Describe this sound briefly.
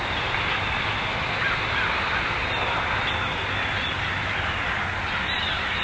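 Steady hiss of outdoor ambience picked up by a nest-camera microphone, with faint short bird calls now and then.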